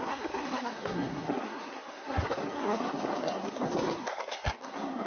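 Mumbai suburban local train (electric multiple unit) running along the track: a steady rushing rumble with irregular sharp knocks and clatter from the wheels over the rails.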